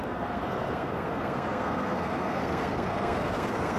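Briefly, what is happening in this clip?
Cars driving in and pulling up.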